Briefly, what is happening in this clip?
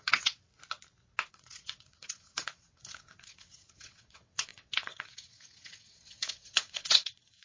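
Adhesive tape and the glued pouch battery crackling and tearing as the battery is pried off a tablet's frame with a screwdriver, with scattered sharp clicks and snaps at uneven intervals.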